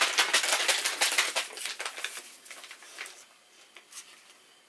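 Crinkling and rustling of small Easy-Bake cake mix packets being torn open and handled, dense and steady for about three seconds, then dying down to a few faint rustles.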